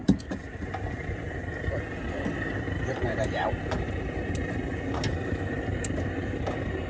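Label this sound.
mortar and pestle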